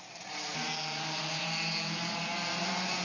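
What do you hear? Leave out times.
Race car engines revving hard as the cars pass one after another, the pitch climbing and falling with each gear change and lift of the throttle.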